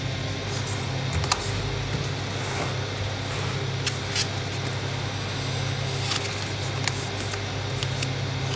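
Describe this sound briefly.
Square of origami paper being folded and creased by hand: scattered crinkles and rustles.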